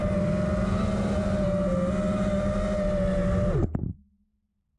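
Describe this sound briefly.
FPV quadcopter's electric motors and propellers whining.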